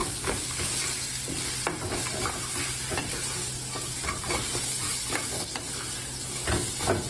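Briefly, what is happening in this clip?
Tempoyak (fermented durian paste) and chopped ingredients sizzling in a hot frying pan while a wooden spatula stirs and scrapes them, with frequent knocks of the spatula against the pan.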